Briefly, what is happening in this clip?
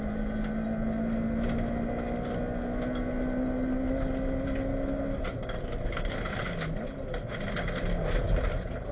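Honda Civic rally car's engine heard from inside the cabin at stage pace: the revs climb, drop sharply at each upshift and sag under braking before pulling again.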